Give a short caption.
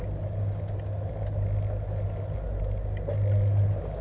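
Boat's outboard motors running steadily underway, a constant low hum, with the rush of the wake and water along the hull.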